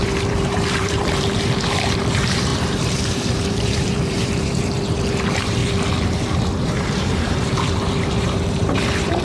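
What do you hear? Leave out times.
Water from a garden hose trickling steadily onto soil, mulch and rocks in a garden bed.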